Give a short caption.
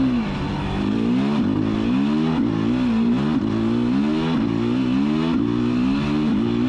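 Yamaha YFZ450R sport quad's single-cylinder four-stroke engine being ridden hard, revving up and dropping back again and again as the throttle is worked on and off.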